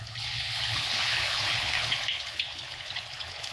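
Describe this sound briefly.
Battered cassava strips deep-frying in hot oil in a steel wok: a steady sizzle with scattered sharp pops and crackles.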